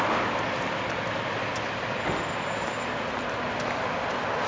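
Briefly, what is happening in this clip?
City street traffic: cars driving past close by.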